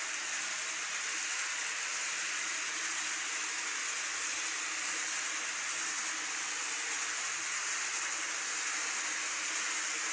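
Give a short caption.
Steady rushing hiss of an N-scale model train running on plastic track, with a faint steady hum underneath.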